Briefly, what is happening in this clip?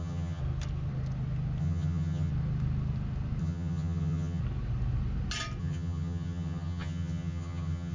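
Small metallic clicks and taps from an Allen key working the bolts of a bicycle disc-brake caliper. They come at scattered moments.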